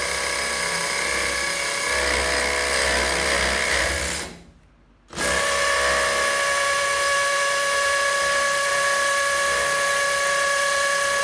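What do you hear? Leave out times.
Cordless drill with a 6 mm bit boring holes into a masonry wall for S6 wall plugs.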